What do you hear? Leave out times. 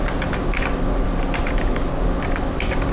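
Typing on a computer keyboard: irregular keystrokes, clustered in quick runs with short pauses, over a faint steady low hum.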